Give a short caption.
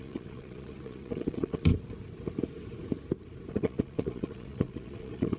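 Heavy rain drumming on a tent's fabric, heard from inside as a steady low rumble with many scattered sharp drop taps.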